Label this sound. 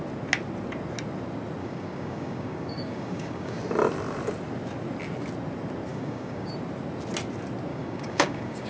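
lab equipment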